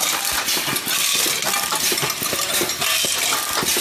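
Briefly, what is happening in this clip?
Automatic mothball counting and bagging machine running.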